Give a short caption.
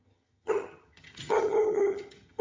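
Dog barking repeatedly.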